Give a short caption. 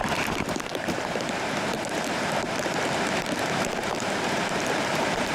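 Flash floodwater rushing through a desert wash: a steady, dense hiss peppered with many small crackling ticks.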